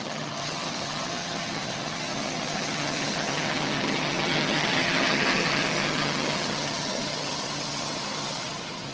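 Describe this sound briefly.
Scania K230UB city bus.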